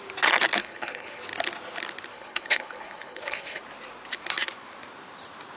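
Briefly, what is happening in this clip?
Camera handling noise.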